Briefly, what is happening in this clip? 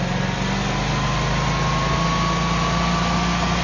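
Generac 22 kW home standby generator's engine starting on its own when the utility power is cut.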